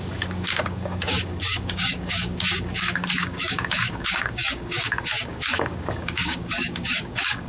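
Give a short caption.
Aerosol can of textured beige spray paint hissing: one longer spray to begin with.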